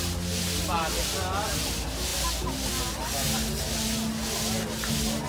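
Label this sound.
machine noise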